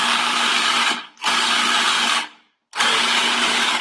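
Food processor pulsed in three bursts of about a second each, its motor whirring as the blade chops a fresh handful of greens with olive oil into pesto.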